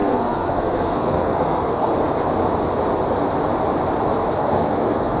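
Insects keep up a steady high-pitched drone over a steady low rushing noise.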